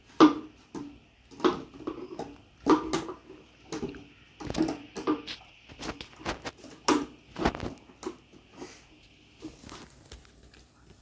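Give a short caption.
A puppy biting and shoving an empty plastic drink bottle, the bottle crackling and knocking against the mat and stone floor in irregular strikes.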